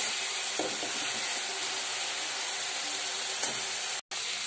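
Ground spice paste (masala) sizzling steadily in hot oil in a pan over a high flame. It is being fried until the oil separates, the sign that the masala is cooked. The sound cuts out for an instant near the end.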